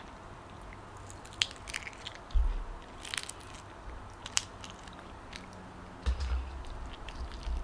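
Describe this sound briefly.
Close-miked eating: biting and chewing.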